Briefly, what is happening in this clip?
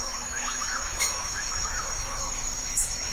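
Rural tropical ambience: insects shrilling in steady high tones.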